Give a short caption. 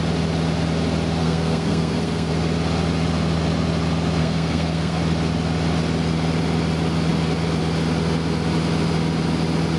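Cessna 172's piston engine and propeller running steadily, heard from inside the cabin as an even drone.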